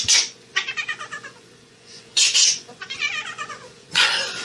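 A long-haired cat yowling and caterwauling while a person grabs and holds it, about three drawn-out wailing cries that bend in pitch. Between them come three short, loud, harsh bursts of noise.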